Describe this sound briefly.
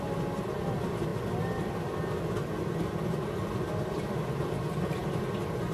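Steady hum with a fine crackle from a frying pan of jjajang sauce heating on an induction cooktop.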